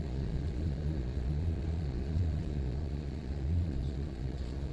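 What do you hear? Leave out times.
Steady low rumble of a vehicle's engine and road noise, heard from inside the passenger cabin of a large vehicle, likely a bus, while it drives along a city street.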